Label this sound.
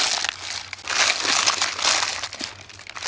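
paper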